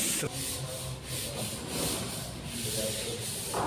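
Rhythmic rubbing strokes, about three a second, from hand work on a plaster false ceiling, heard as a steady high hiss that rises and falls with each stroke.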